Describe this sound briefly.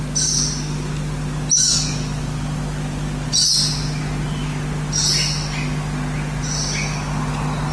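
A series of short, high-pitched chirping squeaks, about nine of them at uneven intervals.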